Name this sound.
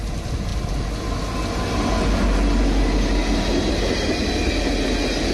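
freight train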